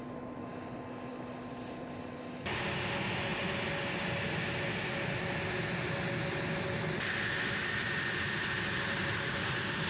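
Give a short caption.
A-10C Thunderbolt II jets' twin TF34 turbofan engines running with a steady whine.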